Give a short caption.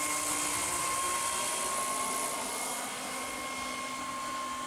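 Turbine-powered RC scale model helicopter, a Sikorsky S-64 Skycrane, flying: a steady high turbine whine over rotor noise.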